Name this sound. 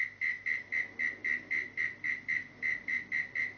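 chirping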